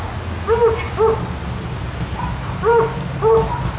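A dog barking off and on in short barks, two pairs of quick barks about half a second apart.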